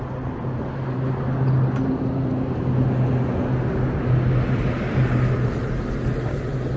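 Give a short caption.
A motor vehicle passing by.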